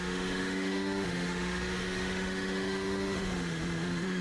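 Formula 1 car engine running at a steady pitch, then falling in pitch from about three seconds in as it comes off the throttle. There is a brief cut in the sound just before the end.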